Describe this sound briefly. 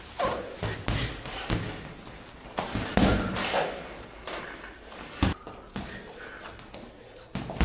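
Boxing gloves landing during sparring: irregular padded thuds and slaps of punches, some coming in quick flurries.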